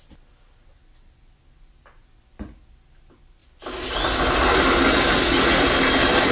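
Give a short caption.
Cordless drill boring out holes in a steel winch mounting plate to 3/8 inch, the motor running under load with a high wavering whine.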